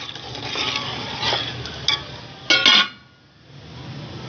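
A metal ladle clinks against a large aluminium cooking pot, then the aluminium lid is set down on the pot with two loud ringing clanks just before three seconds in.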